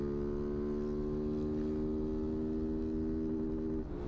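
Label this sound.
motorcycle engine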